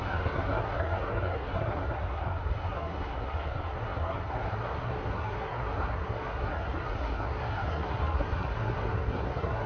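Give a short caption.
Airbus A330-300's Rolls-Royce Trent 700 engines at takeoff thrust through the takeoff roll and climb-out: a steady, loud deep rumble.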